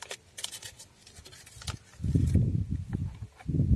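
Light clicks and ticks from a thin plastic tray and packet being tapped and handled over a bucket of water, followed about halfway through by two bursts of low rumble, the loudest sound here.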